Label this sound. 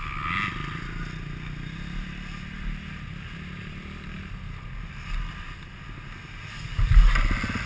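dirt bike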